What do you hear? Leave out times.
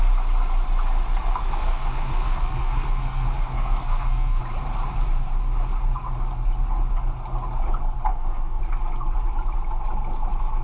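Fishing boat's engine running at speed with water and wind rushing past.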